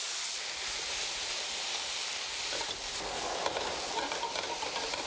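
Hot oil in a wok sizzling and hissing as a load of bean sprouts and leaf lettuce is tipped in. From about halfway through, a metal ladle scrapes and clatters against the wok as the vegetables are stir-fried.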